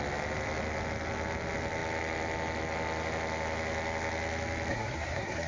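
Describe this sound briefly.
Paramotor engine and propeller running loud and steady in flight.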